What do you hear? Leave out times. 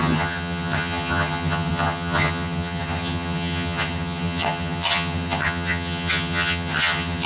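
Kitchen food-prep sounds: light handling noises.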